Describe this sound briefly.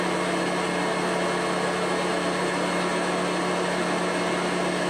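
1995 Hoover Commercial C1125 upright vacuum cleaner running steadily in place, its motor holding one even pitch and level throughout.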